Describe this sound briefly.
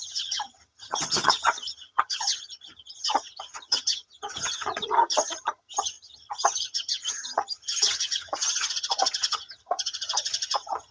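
Newly hatched chicks peeping almost without pause while the hens cluck around them.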